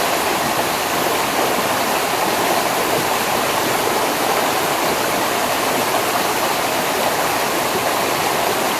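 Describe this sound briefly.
Stream water running steadily, a continuous rushing.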